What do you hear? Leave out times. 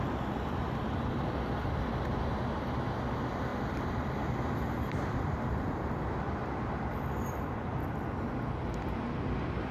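Steady road traffic noise outdoors, a continuous low rumble.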